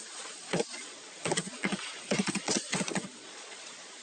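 Typing on a computer keyboard. A couple of single keystrokes come first, then a quicker run of keys from about one and a half to three seconds in.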